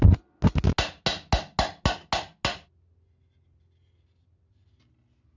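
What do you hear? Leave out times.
Stick welding crackling.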